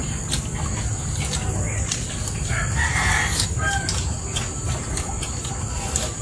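A rooster crowing once, about two and a half seconds in, over scattered small clicks.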